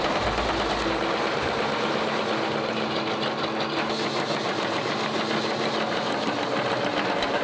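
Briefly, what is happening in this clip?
Mechanical spring power hammer pounding rapidly on a red-hot steel bar, drawing it out. The blows follow each other in a fast, even, unbroken rhythm.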